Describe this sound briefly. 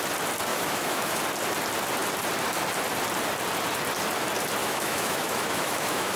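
Light rain falling steadily: an even hiss of rain with many small drop ticks scattered through it.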